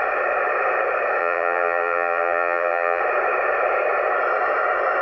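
Steady hiss of HF band noise from a Yaesu FT-857D receiving 20-metre upper sideband with no station on the air. The hiss is held to the narrow voice band of the receiver's filter.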